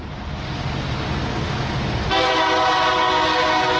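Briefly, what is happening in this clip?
Air horn of the lead BNSF diesel locomotive on a loaded coal train, several notes sounding together, blown long, short, long. The locomotives' diesel engines rumble low underneath and grow louder as they pass.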